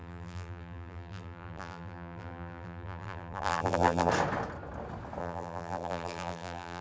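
Corrugated steel roll-up door of a self-storage unit being lifted open. There is a loud rattling clatter about three seconds in as it is shoved upward, then a lighter rolling rattle for a few seconds as it coils up.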